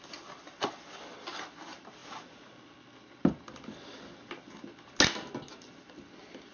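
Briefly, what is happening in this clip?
Plastic housing parts of a Cisco 8865 IP phone being handled, pulled apart and set down: scattered clicks and knocks.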